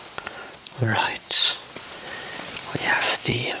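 Soft whispered speech in two short phrases, with a few faint clicks before the first.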